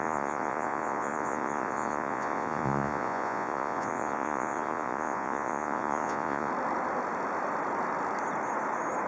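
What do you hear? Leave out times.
Distant steady jet-engine noise from an Airbus A319 taxiing at low power, with faint insects chirping in the grass.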